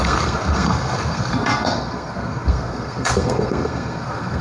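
A head of napa cabbage being handled on a plastic cutting board: leaf rustling with several sharp crisp cracks, a pair about two seconds in and a few more after three seconds.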